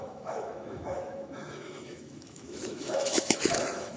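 A hunting dog barking repeatedly, about twice a second, baying at a wounded wild boar. About three seconds in, louder crackling and snapping of brush and twigs takes over as someone pushes through the undergrowth.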